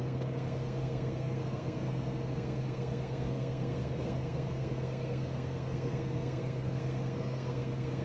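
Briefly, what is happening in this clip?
A steady low mechanical hum, like a motor running, with a thinner higher tone above it.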